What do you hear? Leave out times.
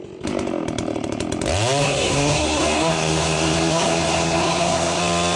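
Holzfforma G660 chainsaw being broken in, bucking thin logs: four spells of full throttle, the engine pitch dipping and recovering as the chain bites.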